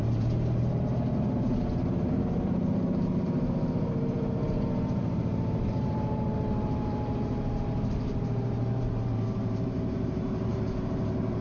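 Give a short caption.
Mercedes-Benz Citaro O530G articulated diesel bus with a Voith DIWA 3 automatic gearbox, heard from on board while driving: a steady engine rumble with a drivetrain whine.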